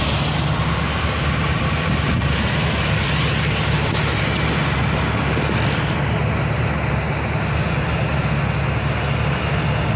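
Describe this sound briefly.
Combine harvester running steadily in the field: a continuous engine and machinery drone with no pauses.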